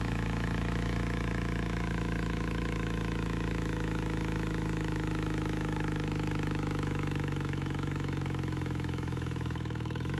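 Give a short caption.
Modified garden pulling tractor's engine running hard under load as it drags a weight-transfer sled, its pitch slowly sinking as the load builds.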